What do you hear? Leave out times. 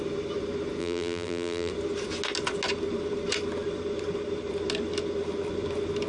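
Sharp plastic clicks and taps from handling a plastic troche mold with a metal spatula, over a steady low hum.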